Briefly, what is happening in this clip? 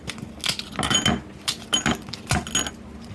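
Ice cubes dropped into a glass, a string of about a dozen sharp clinks at irregular intervals, each with a brief ringing glass tone.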